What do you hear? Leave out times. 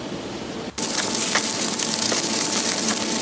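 Meat sizzling and crackling over a disposable barbecue.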